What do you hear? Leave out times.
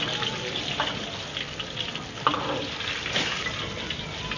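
Teochew spring rolls of shrimp paste in tofu skin deep-frying in a wok of hot oil: a steady bubbling sizzle. A metal ladle clinks against the wok a handful of times as it stirs.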